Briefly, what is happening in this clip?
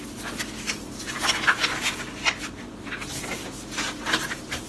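Paper rustling and crinkling as a printed sheet is cut out with small scissors and folded by hand into a paper fortune teller.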